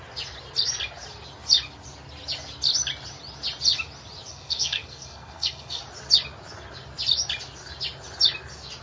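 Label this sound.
grebe chick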